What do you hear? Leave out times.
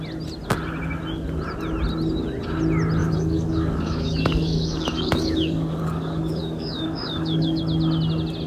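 Wild songbirds chirping and singing, with two long trills, over a quiet outdoor background.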